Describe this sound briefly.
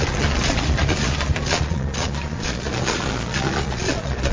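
Ice crunching and scraping as it is packed around the metal canister of a hand-churned sherbet freezer, so the buko sherbet inside chills and sets. The crunching is dense and irregular, over a steady low rumble of street traffic.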